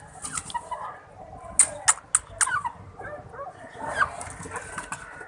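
Aseel chickens clucking softly in short scattered calls. About two seconds in, four sharp clicks come in quick succession, louder than the calls.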